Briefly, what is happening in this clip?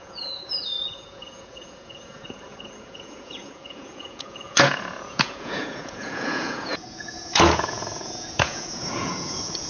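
Hoyt RX-5 Ultra compound bow shots.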